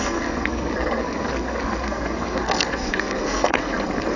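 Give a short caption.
Antique French mantel clock ticking faintly under steady background noise, with a few sharp clicks from handling.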